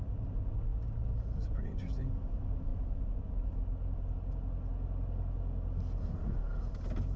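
Dodge Challenger's engine running, heard from inside the cabin as a steady low rumble with a constant hum.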